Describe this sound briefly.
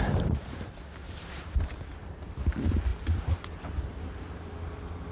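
Footsteps through long grass and nettles, with rustling and a few irregular knocks.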